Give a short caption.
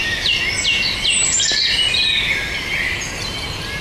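Songbirds chirping and singing in woodland, with a quick trill of repeated notes late on, over a steady outdoor background and scattered sharp clicks.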